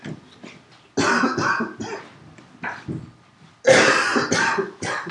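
A person coughing in two bouts of short coughs, the second bout, a little past halfway, the louder.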